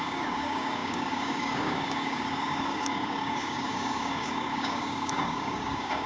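Turntable slowly rotating with the C61 20 steam locomotive aboard: a steady mechanical hum holding a couple of even tones, with a few faint ticks.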